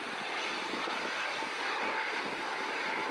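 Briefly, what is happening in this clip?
An ATR 72-212A turboprop on landing approach, its two Pratt & Whitney PW127 engines and propellers making a steady rushing drone. Within the drone a thin whine sinks slightly in pitch.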